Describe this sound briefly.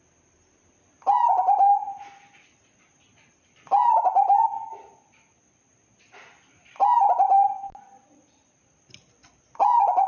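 Zebra dove singing.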